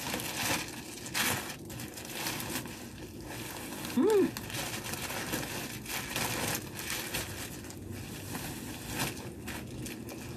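Clear plastic bag crinkling in scattered bursts as hands work a tightly packed item out of it. A short vocal sound breaks in about halfway through.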